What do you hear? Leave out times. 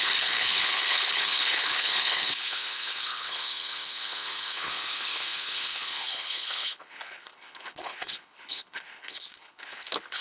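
Drill press boring through a steel knife blank.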